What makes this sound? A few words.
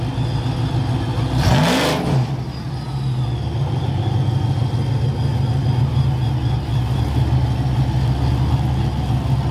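truck engine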